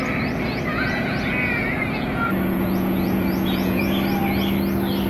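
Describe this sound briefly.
Birds chirping.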